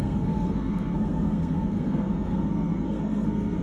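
Ferry engine running at a steady cruise, heard on board as a loud, even low drone with a faint higher hum over it.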